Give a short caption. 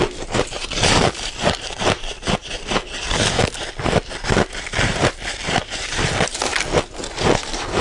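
Soft shaved ice and freezer frost being bitten and chewed: a dense, continuous run of crisp crunches.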